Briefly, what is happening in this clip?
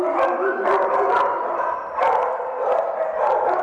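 Many kenneled shelter dogs barking and howling at once, a loud, unbroken din of overlapping barks and howls.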